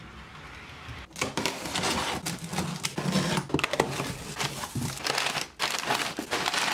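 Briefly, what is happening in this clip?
HO scale model trains running on track, a steady rolling noise.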